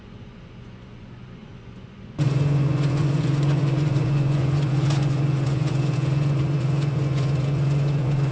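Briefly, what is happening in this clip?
OXBO 9630 self-propelled sweet corn harvester running, a steady engine and machinery drone.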